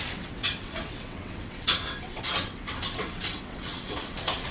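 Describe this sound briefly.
Steel chain-link mesh and its tension bar clinking and rattling against a steel fence post and tension band as they are handled into place: irregular metal clicks and knocks.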